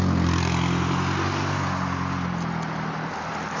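A motor vehicle's engine driving past, loud at first and then dying away over the second half.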